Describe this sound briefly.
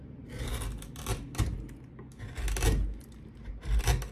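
A sharp hand tool carving the arching of a fiddle plate.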